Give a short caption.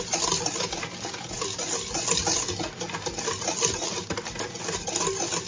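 Wire whisk beating egg yolks and sugar by hand in a stainless steel bowl.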